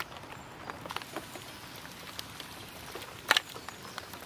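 Scattered light ticks and taps over a faint steady outdoor background, with a louder cluster of clicks about three seconds in.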